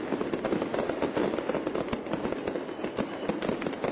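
Crowd hubbub at a bonfire-night street procession, with frequent sharp cracks of firecrackers going off throughout.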